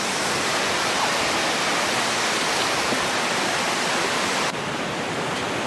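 Steady rushing of a river in flood, a continuous noise of fast-flowing muddy water, dropping slightly in level and changing about four and a half seconds in.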